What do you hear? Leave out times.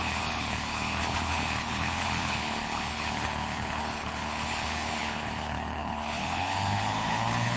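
Backpack brush cutter's small engine, fitted with a chainsaw bar and chain, running at working speed as it saws into a coconut palm trunk.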